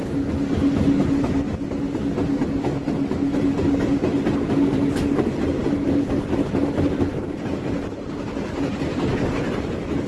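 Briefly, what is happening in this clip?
Train running along the track: a continuous, steady noise weighted to the low end.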